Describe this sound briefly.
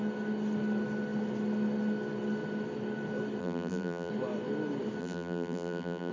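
Inside the cabin of a Boeing 737 MAX 8 taxiing on the ground: a steady hum from its CFM LEAP-1B turbofan engines at taxi idle, with a low drone and higher whining tones that do not change pitch.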